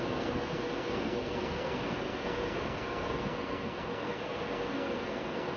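A train running, a steady loud rumble with faint steady tones over it.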